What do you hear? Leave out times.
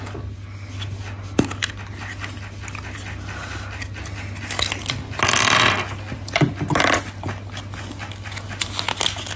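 Paper instruction leaflet from a Kinder Surprise capsule being unfolded and rustled, with sharp clicks of the plastic capsule and small plastic toy pieces.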